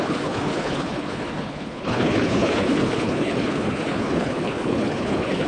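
Mountain river water rushing over rocks in a steady roar, which jumps suddenly louder about one and a half seconds in.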